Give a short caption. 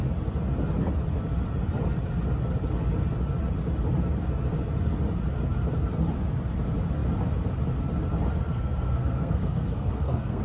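115 series electric train running along the track, heard from inside the car behind the driver's cab: a steady rumble of wheels on rail and running gear.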